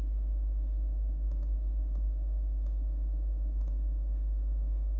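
About five faint computer mouse clicks, spaced irregularly a half-second to a second and a half apart, over a steady low hum.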